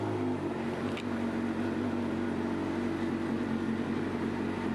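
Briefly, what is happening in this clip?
2011 Suzuki GSX-R750 inline-four with a Two Brothers Racing exhaust.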